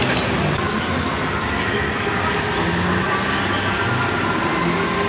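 Steady din of a crowded exhibition hall: many voices blurred together with the hall's echo.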